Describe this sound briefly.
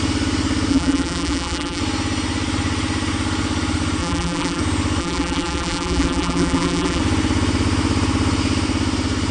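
Vertical band saw resawing timber boards: a loud, steady machine hum with the hiss of the blade cutting through the wood.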